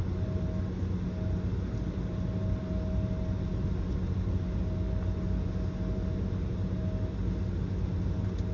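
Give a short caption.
Cabin noise of an Embraer 170 taxiing: its GE CF34-8E turbofan engines running at idle as a steady low drone. A thin tone sits above the drone, repeatedly dropping out and coming back.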